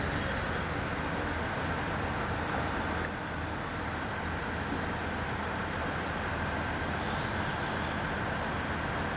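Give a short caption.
JR East 701-series electric train pulling away from the platform with a steady running hum.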